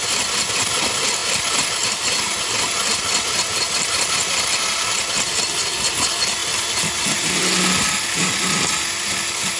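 Hand-held power tool running steadily with a carbide burr grinding at the inside of a new brake rotor's hub, scraping off paint residue so that no flakes can get into the wheel bearing.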